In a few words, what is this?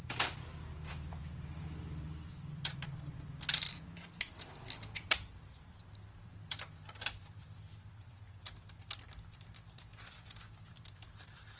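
keyboard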